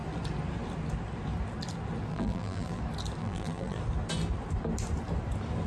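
Hands squishing and mixing rice and curry on metal plates during an eating show, with chewing and a few sharp clicks and smacks, the loudest about four seconds in.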